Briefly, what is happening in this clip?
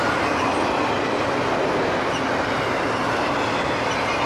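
CSX double-stack intermodal freight train passing at speed.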